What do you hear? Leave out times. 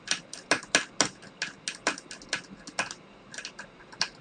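A blade scraping the solder mask off a cracked graphics-card circuit board to expose the copper beneath.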